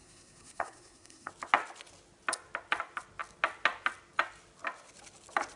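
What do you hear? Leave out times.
Bamboo matcha whisk (chasen) beating matcha back and forth in a ceramic bowl, whipping it to a froth. It comes in bursts of rapid scratchy swishing and tapping against the bowl, with quieter spells in between.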